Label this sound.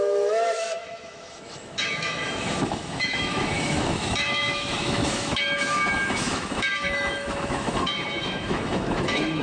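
steam locomotive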